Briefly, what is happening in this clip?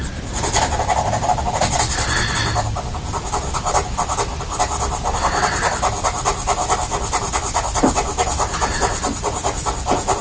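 Graphite pencil sketching on paper: faint, quick back-and-forth strokes, with a couple of short breaks.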